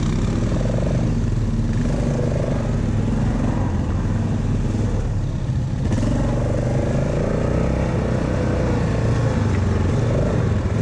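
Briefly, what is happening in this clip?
ATV engine running as the machine rides along a dirt trail, its engine note shifting up and down several times with the throttle.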